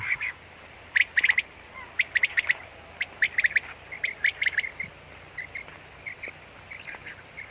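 Common quail calling: quick clusters of three or four short, sharp notes, repeated over and over, growing fainter in the second half.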